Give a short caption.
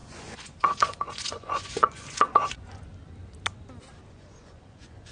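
Stone roller knocking against a flat stone grinding slab (shil-nora) as garlic cloves are crushed.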